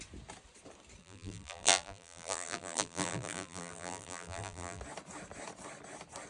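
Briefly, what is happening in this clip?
Desktop paper trimmer cutting through a stack of folded notebook pages.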